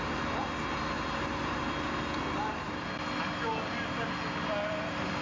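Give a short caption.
Fire brigade pumping equipment running steadily with an engine hum, with indistinct voices in the background.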